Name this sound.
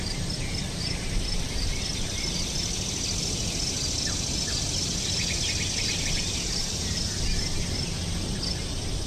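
insects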